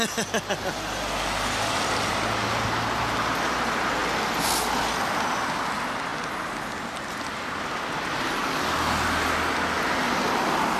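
Road traffic: cars passing on the street alongside, swelling as one goes by about one and a half seconds in and as another passes around nine and a half seconds in.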